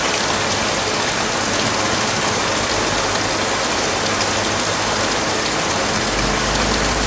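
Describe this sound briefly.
Steady rain falling on a pond and wet concrete, with a thin stream of water running down into the pond.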